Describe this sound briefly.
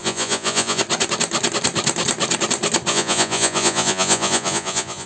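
Wire whisk beating wet pumpkin pancake batter in a bowl, a fast run of splashy strokes.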